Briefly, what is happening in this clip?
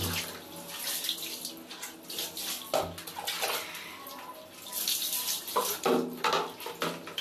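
Water poured from a plastic dipper over a wet cat and splashing onto a tiled floor, in short pours. A few sharp knocks come in between.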